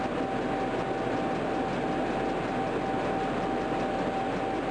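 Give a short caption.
Steady running noise of a stationary Milan M1 metro train with a thin steady whine.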